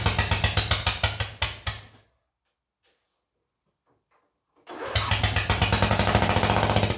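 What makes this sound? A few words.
lawn mower engine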